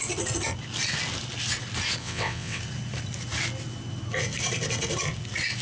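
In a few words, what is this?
scrubbing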